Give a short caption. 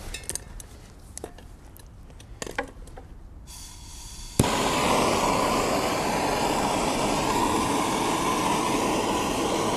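Small clicks and knocks of hands working at the engine.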